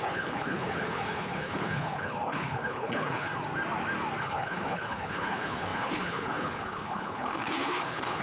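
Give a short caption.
Siren wailing in a fast, repeating rise and fall, over a busy background.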